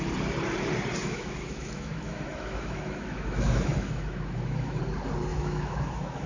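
A motor vehicle engine running, a steady low rumble, with plastic wrap and lettuce leaves rustling under hands, loudest about three and a half seconds in.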